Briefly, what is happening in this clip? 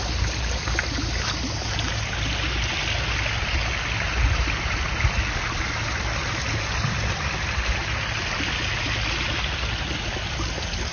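Water trickling and splashing steadily from a backyard koi pond's waterfall.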